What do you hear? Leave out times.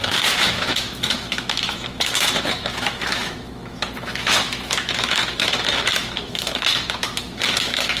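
Plastic packets of grated Parmesan crinkling as they are torn open and shaken out over a pan, a run of rapid, irregular crackles that pause briefly now and then.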